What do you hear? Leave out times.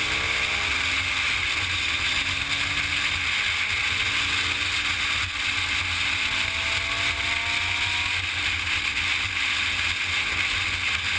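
Motorcycle engine running at road speed, its note rising and falling again and again, under steady wind rush on the microphone.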